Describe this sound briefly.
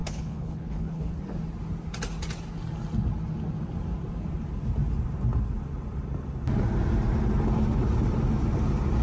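Car engine and road noise while driving.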